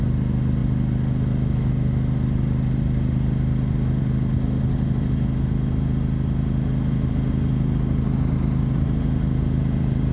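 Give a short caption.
Honda RC51 SP2's 1000cc V-twin engine running steadily at an even cruising speed while riding, with no revving or gear changes.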